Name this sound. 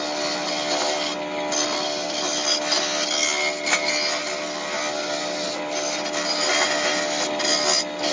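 abrasive rubbing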